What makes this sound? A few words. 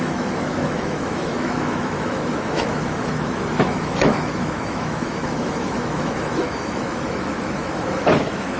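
car door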